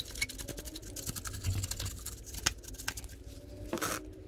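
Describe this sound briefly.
A brush scrubbing weathering powder onto a plastic model tank: irregular dry scratching with many small clicks and taps.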